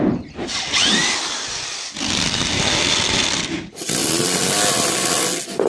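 Electric drill driving wood screws into marine plywood, in two runs of about three and two seconds with a short pause between. There is a knock just before the end and a few lighter knocks before the first run.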